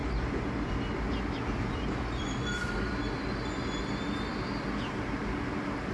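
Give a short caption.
An R62A subway train on the 1 line approaches the station along the tracks with a steady rumble of wheels on rail.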